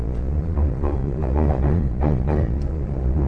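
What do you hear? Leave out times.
Interior running noise of an E531 series electric train's motor car: a steady rumble of wheels on rail with scattered clicks from rail joints.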